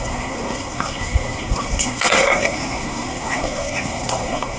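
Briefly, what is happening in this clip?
Gentle bubbling of a watery tomato and palm-oil stew, with soft wet plops and drips as whole seasoned tilapia are slipped into the pot one at a time.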